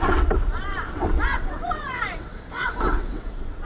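A faint run of short bird calls, each rising then falling in pitch, after two brief knocks just under half a second in.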